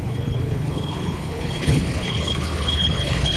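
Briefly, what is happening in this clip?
Autorickshaw engine running steadily, heard from inside the open passenger cabin while riding through traffic.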